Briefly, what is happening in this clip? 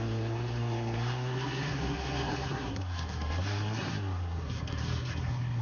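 Rock-crawler buggy engine working under load on a rock climb, holding steady revs.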